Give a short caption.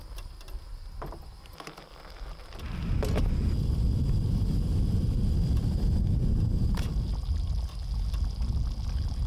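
Outdoor camp-stove cooking.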